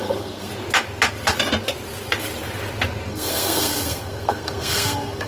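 A few sharp knocks of kitchen items being handled about half a second in, then two short bursts of plastic-bag rustling.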